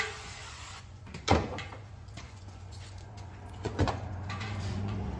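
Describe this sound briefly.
A few sharp knocks and clacks.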